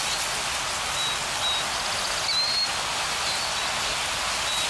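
Outdoor nature ambience: a steady rushing hiss with short, high bird chirps every second or so, one sliding upward about halfway through.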